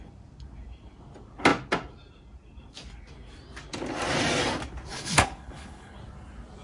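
Plastic clicks and a scrape from a Dell C1760nw colour laser printer's case being handled to open its front toner-cartridge door: two quick clicks, a sliding scrape lasting about a second, then a sharp snap.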